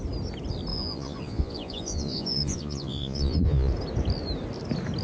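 A songbird singing a continuous stream of quick, high chirps and twitters, over a low rumble of wind; a single thump about three seconds in.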